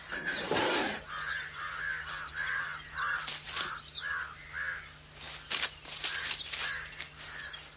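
Birds calling: a run of short calls repeating a few times a second, with higher chirps over them, some sharp clicks, and a steady low hum underneath.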